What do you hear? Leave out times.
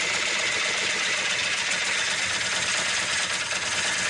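Bowl gouge cutting the outside of a spinning bowl blank on a wood lathe during rough turning, a continuous rough cutting noise. It breaks off briefly where the tool leaves the wood.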